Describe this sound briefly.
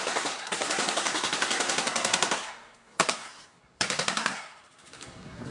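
Machine-gun fire in long, rapid bursts one after another, with short gaps between them: a strafing run by a Jeep-mounted gun.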